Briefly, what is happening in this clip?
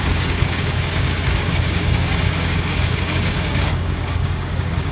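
Heavy diesel engine running steadily with a low drone, from the crane recovery truck lifting the tipper.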